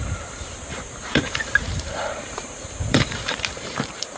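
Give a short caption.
A long-handled mattock chopping into dry, stony soil.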